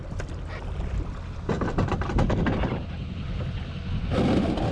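Wind buffeting the microphone over water moving along a canoe's hull, with two louder rushing bursts, about two seconds in and again near the end.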